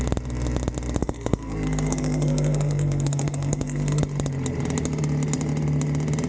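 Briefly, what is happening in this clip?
A 50cc mini trail bike's small engine running at low speed, a steady engine note with fine rapid ticking throughout.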